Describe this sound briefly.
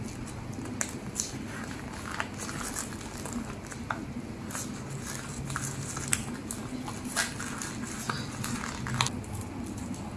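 Dry nori and plastic cling film rustling and crinkling under the hands as a rice sandwich is folded and wrapped tight. The sound is soft.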